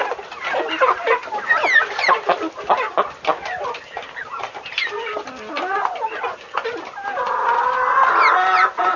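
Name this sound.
chicken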